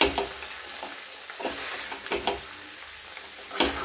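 Wooden spatula stirring cooked macaroni in a pan, with scattered short knocks and scrapes against the pan, several bunched near the end.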